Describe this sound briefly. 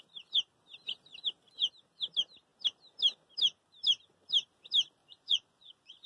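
A brood of two-day-old silkie chicks peeping.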